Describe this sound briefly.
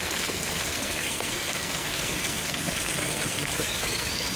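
Water pouring from a small pipe outlet into a shallow pool and running over rocks, a steady splashing rush.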